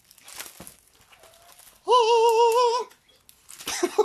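A woman's voice sings out a loud, high 'ooh' held for about a second with a wavering pitch, followed near the end by short bursts of laughter. Before it comes the soft crinkle of a rolled diamond-painting canvas being unrolled.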